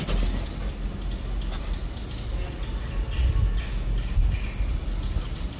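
Ink brush stroking on paper, faint soft swishes as strokes are laid down, mostly a little past the middle, over a steady high-pitched whine and a low rumble.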